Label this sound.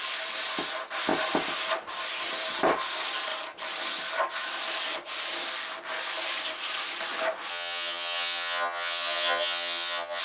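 sandpaper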